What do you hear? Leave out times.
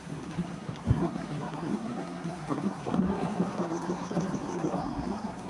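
Thunderstorm: rain hissing steadily.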